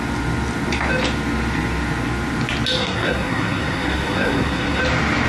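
NCR cash machine keypad beeping at each key press as an amount is keyed in: several short beeps spread a second or so apart, some with a light click, over a low steady hum.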